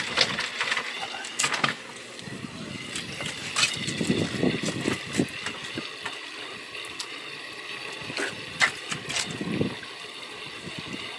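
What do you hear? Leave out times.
Scattered light clicks and knocks from handling a fish landing net and a live tilapia, over a steady background hiss.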